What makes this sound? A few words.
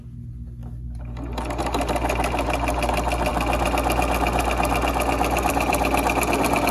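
sewing machine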